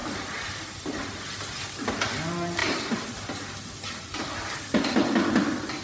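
Onions and mushrooms sizzling in a frying pan while a wooden spatula stirs them, scraping and knocking against the pan, loudest in a run of strokes about four and a half seconds in. A short hummed voice sounds about two seconds in.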